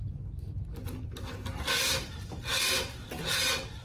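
A tennis string being pulled by hand through the racquet's main strings while weaving a cross string, rubbing against the mains. It comes as three pulls, each about half a second long, starting about two seconds in.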